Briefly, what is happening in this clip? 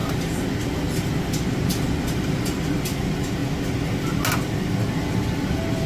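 A steady low rumble, like a running fan, under light clicks and scrapes of a metal spoon scooping sugar sand from a felt maple-syrup filter in a wire stand.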